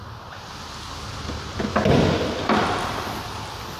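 Trunk lid of a 2011 Dodge Challenger SRT8 being unlatched and opened: two sharp clicks about two-thirds of a second apart, the first the louder, as the latch releases and the lid comes up.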